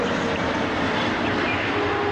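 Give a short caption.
Twin-engine widebody jetliner on final approach, its engine noise growing louder as it comes closer.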